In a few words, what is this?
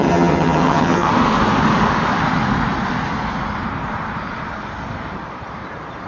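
vehicle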